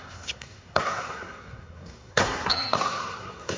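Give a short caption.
Pickleball rally: sharp pops of paddles striking the plastic ball.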